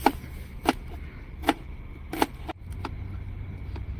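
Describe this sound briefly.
Knife chopping vegetables (onion and potato) on a cutting board.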